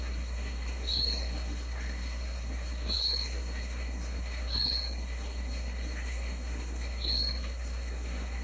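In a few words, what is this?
woodpecker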